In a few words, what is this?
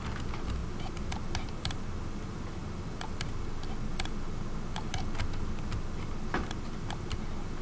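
mouse and keyboard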